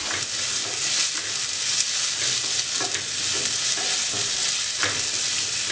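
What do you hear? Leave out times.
Chopped guava frying in hot oil in a pan, sizzling steadily while a wooden spatula stirs and scrapes through the pieces with light knocks against the pan.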